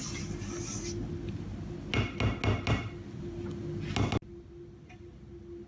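A wooden spatula knocked sharply against the rim of an aluminium tube cake pan to shake off thick sponge cake batter: four knocks in quick succession, then two more about a second later. A steady low hum runs underneath, and the sound drops away abruptly just after the last knock.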